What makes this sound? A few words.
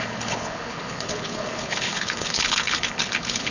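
card pack wrapper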